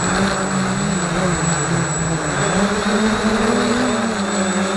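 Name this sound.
quadcopter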